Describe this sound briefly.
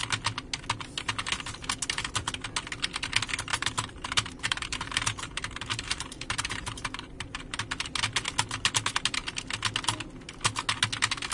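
Fast typing on a computer keyboard: a dense run of key clicks broken by a few short pauses, over a low steady hum.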